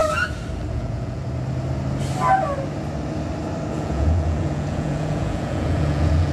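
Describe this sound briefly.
School bus engines running as a line of buses drives past close by.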